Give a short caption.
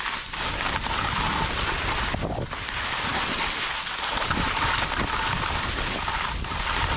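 Wind rushing over the microphone of a helmet camera on a fast ski descent, mixed with the skis hissing and scraping over softened spring corn snow. The noise is loud and constant.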